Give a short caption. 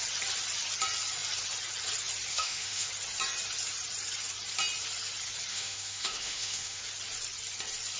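Potato cubes and shredded chicken sizzling in oil in a metal wok, stirred with a wooden spatula that scrapes and knocks against the pan many times. A steady sizzling hiss runs underneath the stirring.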